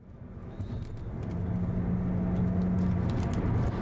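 Road noise inside a moving car's cabin: a steady rumble of engine and tyres that fades in over the first second, with a steady low hum through the middle.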